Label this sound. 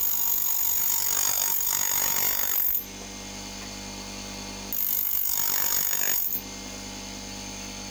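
bench grinder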